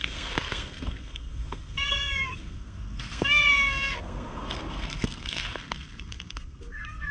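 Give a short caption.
Stray orange tabby cat meowing repeatedly.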